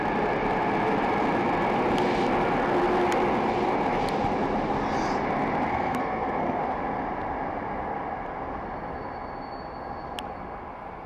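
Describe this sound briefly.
Toei 5300-series electric train pulling away from the platform. Its traction motors give a rising whine over the rumble and clatter of wheels on rail joints, and the sound fades steadily as the train leaves.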